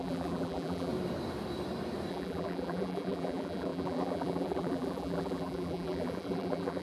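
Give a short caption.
Loaded covered hopper cars of a sand train rolling past, a steady, loud noise of steel wheels running on the rails. A faint thin high ringing tone runs over it.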